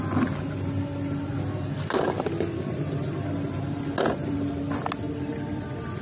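Mud-covered toy vehicles being picked up and set down, giving a few short, sharp knocks spaced a second or two apart over a low steady background.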